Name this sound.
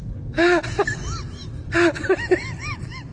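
dog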